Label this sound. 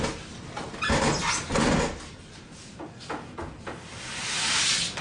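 table saw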